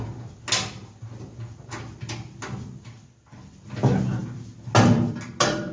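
Irregular metal clunks and knocks, about six in all, as an exhaust header is wiggled and pushed into place.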